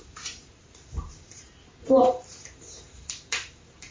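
Flashcards clicking and snapping as they are pulled off a hand-held deck: a few sharp clicks, two close together near the end, with a soft thump after a second and a short vocal sound about two seconds in.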